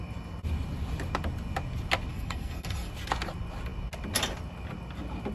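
Irregular light clicks and taps of a thin wire being pulled through a plastic honeycomb grille and handled against the plastic panel above it, starting about half a second in, with the sharpest click past the middle, over a low steady hum.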